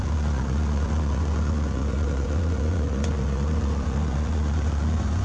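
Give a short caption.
Cessna 152's Lycoming O-235 four-cylinder, air-cooled engine running steadily at low power while the plane taxis, heard from inside the cabin as a deep, even drone.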